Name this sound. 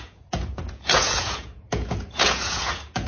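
impact wrench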